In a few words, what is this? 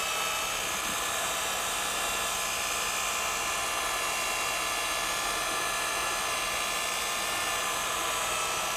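drill mixer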